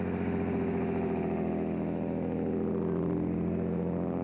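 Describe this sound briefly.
Diesel engines of several loaded logging trucks running in convoy.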